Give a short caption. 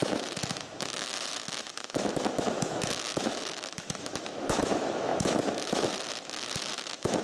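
Aerial fireworks display: shells launching and bursting in a rapid, continuous string of bangs and crackles.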